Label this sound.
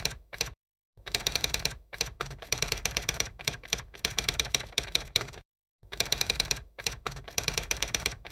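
clicking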